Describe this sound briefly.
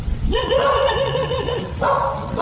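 A dog whining in long, quickly wavering whines with a short break between them.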